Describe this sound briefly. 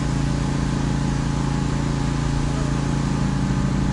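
Pressure washer running on the wheels of a semi truck: a steady engine drone under a constant hiss of water spray.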